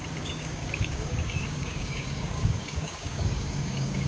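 Outdoor garden ambience: a steady, high-pitched insect drone over a louder, uneven low rumble, with a few faint chirps in the first second or so.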